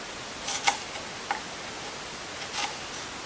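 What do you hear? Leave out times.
Small paring knife slicing through strawberries and knocking on a wooden cutting board.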